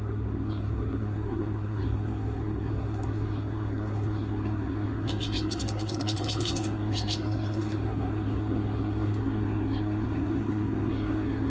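Motorboat engine droning steadily, growing slightly louder. A cluster of bird chirps comes about five and a half to seven seconds in, with a few faint chirps elsewhere.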